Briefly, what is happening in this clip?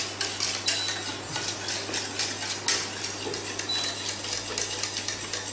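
Wire whisk beating a thick shallot butter sauce in a stainless-steel saucepan, its wires clicking rapidly and continuously against the pan's sides and bottom.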